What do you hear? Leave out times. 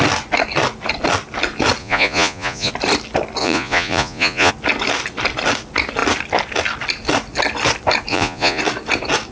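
A person chewing a mouthful of food close to the microphone.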